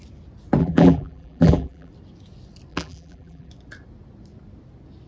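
A few short clicks and knocks of craft supplies being handled on a tabletop, the loudest a cluster between a half and one and a half seconds in, with smaller ones later.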